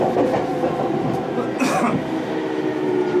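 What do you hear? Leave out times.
Commuter train heard from inside the car: steady running noise with wheels clicking over rail joints.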